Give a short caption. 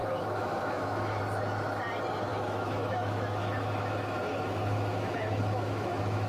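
Turboprop airliner's engines and propellers at taxi power heard inside the cabin: a steady drone over a low propeller hum that throbs regularly in level.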